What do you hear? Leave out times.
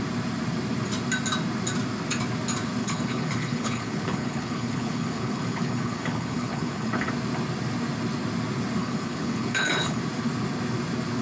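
Sliced bottle gourd cooking in a wok over a gas burner, under a steady low hum.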